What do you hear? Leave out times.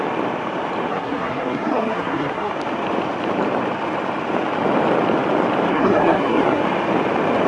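Buell XB9SX's air-cooled V-twin running under way, mostly covered by a steady rush of wind and road noise on a handlebar-mounted camera microphone.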